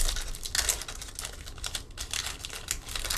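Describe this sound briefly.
The plastic wrapper of a 2019-20 NBA Hoops Premium Stock trading-card pack crinkling in irregular crackles as it is handled and torn open.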